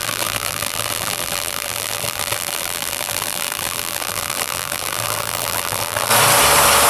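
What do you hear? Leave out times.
Lego model steam engine with Walschaerts valve gear running on vacuum suction.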